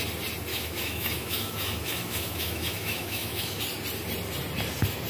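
Aluminium pressure cooker on a lit gas burner, hissing steadily as it builds up steam before the whistle weight starts to rock. One sharp click near the end.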